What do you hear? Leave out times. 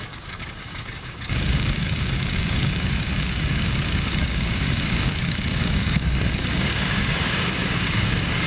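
Stearman biplane's radial engine heard from the open cockpit.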